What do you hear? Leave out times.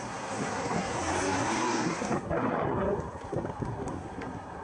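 Outdoor traffic noise with wind buffeting the microphone.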